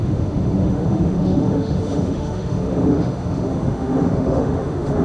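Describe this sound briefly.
Steady low rumble of wind buffeting the microphone.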